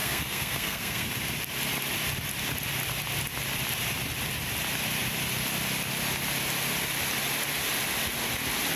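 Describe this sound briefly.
Heavy tropical rain pouring onto lake water, a dense steady hiss.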